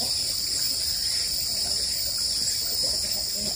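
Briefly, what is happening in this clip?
Steady high-pitched insect chorus droning.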